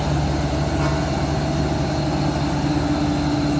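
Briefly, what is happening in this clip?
Diesel engine of a single-drum road roller running steadily as the machine drives slowly along.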